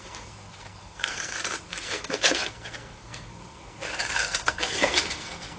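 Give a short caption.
Scissors snipping through cardstock, a series of short crisp cuts in bursts with brief pauses between, as a box blank is cut up along its score lines.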